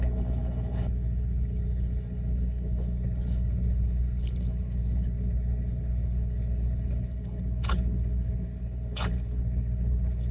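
A fishing boat's engine runs with a steady low hum. Two sharp clicks stand out, at about seven and a half and nine seconds in.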